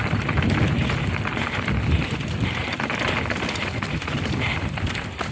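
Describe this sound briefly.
Mountain bike rolling fast down a dirt singletrack: tyres crunching over the ground and the bike rattling with many small clicks, over a low rumble of wind on the microphone.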